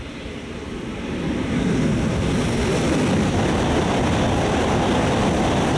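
E5 series Shinkansen passing at high speed. The rushing noise builds over the first two seconds, then holds loud and steady as the cars sweep by.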